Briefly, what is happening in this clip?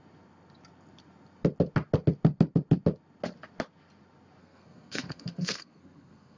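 Ranger Archival ink pad dabbed quickly against a rubber stamp to ink it.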